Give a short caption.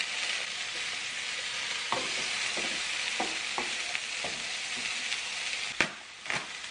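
Sliced onion sizzling in oil in a frying pan, a steady hiss, with light knocks of a utensil stirring the onion.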